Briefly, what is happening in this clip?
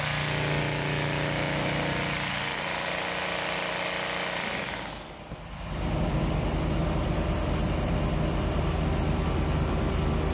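Toku TS 55 rock drill on a mini excavator's arm, drilling with fast, continuous hammering over a steady engine.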